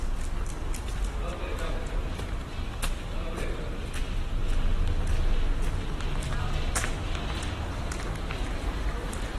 Berlin: Vermessungspunkt Friedel- / Pflügerstraße - Klangvermessung Kreuzkölln ::: 15.06.2012 ::: 02:42
Berlin, Germany, 15 June 2012